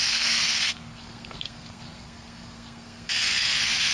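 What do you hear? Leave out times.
Aerosol can of flat black spray paint hissing steadily in two long bursts.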